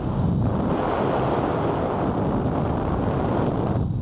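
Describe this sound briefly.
Wind buffeting a camera microphone: a loud, low, rushing rumble that comes in gusts, with several brief lulls.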